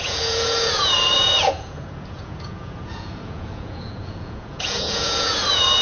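Milwaukee M18 FPD3 brushless cordless hammer drill, in plain drill mode, driving wood screws into a hard wooden block at top speed, twice. Each run lasts about a second and a half, and its high whine drops in pitch near the end as the screw drives home, then stops.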